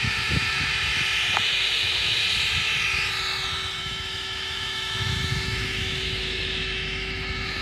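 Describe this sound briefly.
Electric Devil X360 RC helicopter hovering low, its motor and main and tail rotors giving a steady whine. The pitch wavers up and down several times as it is flown.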